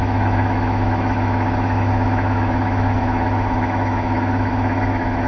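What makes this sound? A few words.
hum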